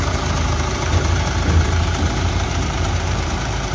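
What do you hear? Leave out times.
Ashok Leyland six-wheeler truck's diesel engine idling steadily.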